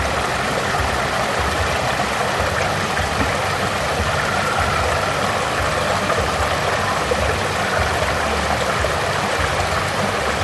Next to the stream, Small tribe, The frogs chirp, Dog barking
Zoom H2n MS+XY +Sptial Audio